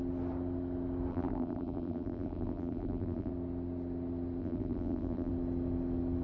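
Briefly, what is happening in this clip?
Honda CB1300's inline-four engine running at steady road speed, heard from the bike.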